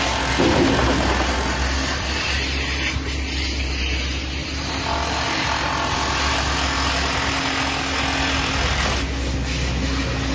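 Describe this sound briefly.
Diesel engine of construction machinery running steadily over general construction-site noise.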